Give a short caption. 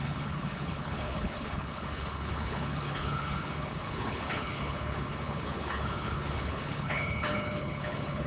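Bell buoy's bell ringing at irregular intervals, its clappers struck as the buoy rocks in the swell.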